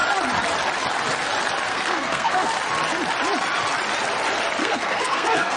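Studio audience applauding, with scattered laughs and cries from the crowd through the applause.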